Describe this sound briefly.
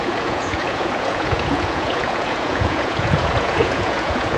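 Legs wading through a shallow rocky stream, with irregular splashes and sloshing over the steady rush of flowing water.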